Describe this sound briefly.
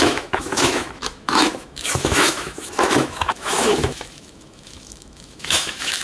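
Parcel packaging being opened and handled: cardboard and a foil bubble-insulated pouch rustling, crackling and tearing in a run of short bursts.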